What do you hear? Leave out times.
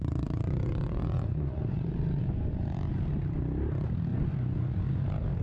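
Dirt bike engines revving up and down as they are ridden over jumps and berms, heard largely from a helmet camera on one of the bikes.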